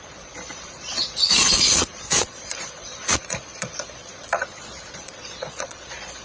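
Cardboard box handled and opened by hand: a short rustling scrape about two seconds in, then scattered light taps and clicks as the flaps are pried up and folded back.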